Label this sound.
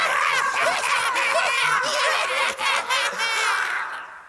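laughter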